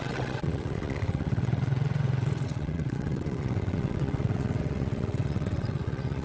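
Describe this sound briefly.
Small motorcycle engines running at low speed along a rough dirt track, the bikes laden with sacks of harvested rice.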